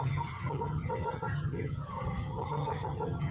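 Chickens clucking: runs of short, quick clucks, several a second, with a few pauses, over a low rumble.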